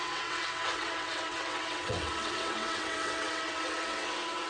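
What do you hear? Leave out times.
Small bottle blender's motor running steadily with an even whine as it grinds dried eggshells into powder.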